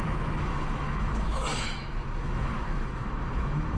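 BMW M340i's turbocharged B58 inline-six, stage 2 tuned with a catless downpipe, running at a steady cruise: a low, even drone heard from inside the cabin. A brief higher noise comes about one and a half seconds in.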